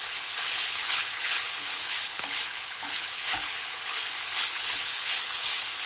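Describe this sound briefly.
Ground beef sizzling in a hot pan as it is stirred into the onions with a wooden spoon.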